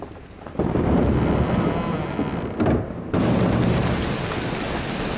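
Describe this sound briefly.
A thunderstorm.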